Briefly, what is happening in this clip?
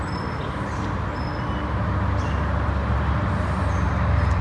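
Outdoor lot ambience.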